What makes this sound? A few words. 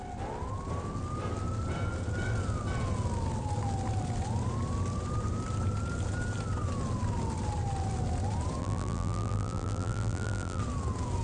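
siren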